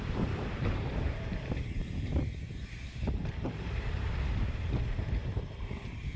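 Wind buffeting the microphone of a mountain bike ridden fast downhill over dirt jumps, over a steady rumble of tyres on hard-packed dirt, with a few sharp thumps from bumps and landings.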